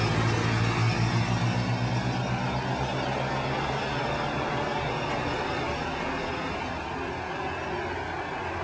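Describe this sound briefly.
Cars driving past one after another.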